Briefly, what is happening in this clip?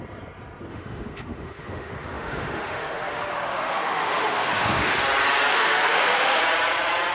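Saab 37 Viggen jet fighter flying past overhead.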